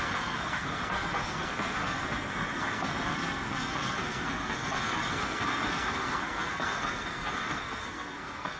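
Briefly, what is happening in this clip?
Loaded freight train of open-top wagons rolling past close by, with a steady rumble and wheels clicking over the rail joints.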